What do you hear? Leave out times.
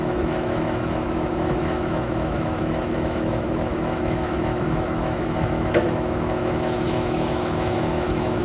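Electric stand mixer running steadily, its motor humming at a constant pitch as it beats chocolate cake batter in a steel bowl.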